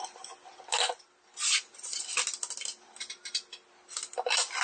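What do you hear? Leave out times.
Wire strippers working on insulated hookup wire.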